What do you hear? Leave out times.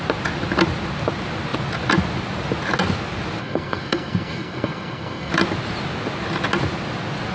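Small metal objects clinking and jangling in bursts, with a ringing edge.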